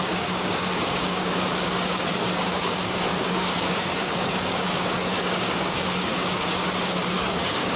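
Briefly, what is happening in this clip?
Steady rain falling, an even hiss of raindrops, with a constant low hum-like tone held underneath it throughout.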